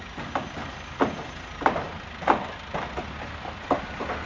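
Regular sharp knocks, about one every two-thirds of a second, over a steady noisy background.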